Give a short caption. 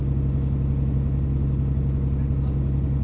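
Bus engine running with a steady low drone, heard from inside the passenger cabin, its pitch not rising or falling.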